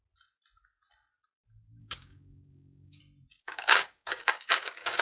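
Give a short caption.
Small metal jewelry pieces clinking and rattling as they are picked through and set down, in quick clusters of clicks.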